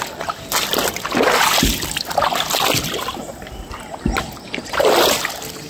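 Water splashing and sloshing in a shallow river as a trammel net with fish in it is hauled in, in several irregular surges, with a sharp knock about four seconds in.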